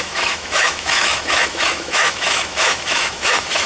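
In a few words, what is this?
hand saw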